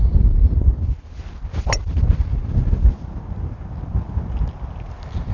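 A golf driver strikes a ball off the tee: a single sharp click about two seconds in, over wind rumbling on the microphone.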